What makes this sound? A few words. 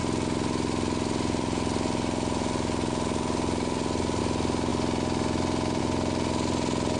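walk-behind tractor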